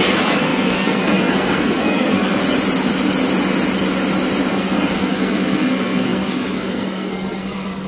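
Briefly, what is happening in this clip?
Freight train of car-carrier wagons loaded with vans rolling past, steel wheels running on the rails.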